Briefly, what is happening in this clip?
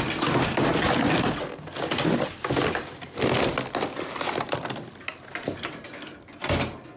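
Cardboard toy box and plastic garbage bag crunching and cracking as they are crammed down into a trash can.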